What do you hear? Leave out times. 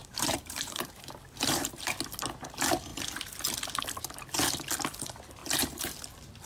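Slime being squeezed and pressed by hand, making quick, irregular wet clicks and pops.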